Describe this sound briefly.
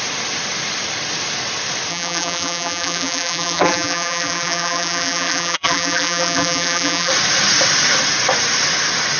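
Green vegetables sizzling as they are stir-fried in a nonstick wok-pan.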